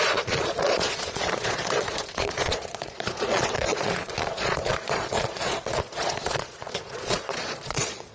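White plastic mailing bag crinkling and crackling as it is handled and worked open, a dense run of irregular sharp crackles.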